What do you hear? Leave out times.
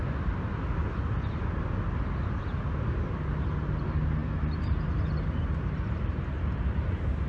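Steady hum of distant road traffic.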